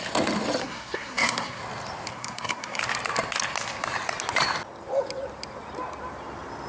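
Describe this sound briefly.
Stunt scooter wheels rolling on asphalt, with sharp clacks of the deck and wheels hitting the road.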